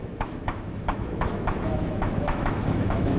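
Chalk writing on a chalkboard: a quick, irregular run of small taps and scrapes as each letter is formed, over a low steady room hum.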